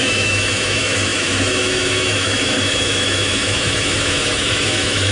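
Electric hand mixer running steadily at speed, its twin wire beaters whipping partly frozen ice cream base in a steel bowl: a steady high motor whine over a churning hiss.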